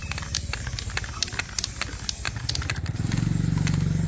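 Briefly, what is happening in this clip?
Aerosol spray paint can hissing as it sprays, with a few short breaks.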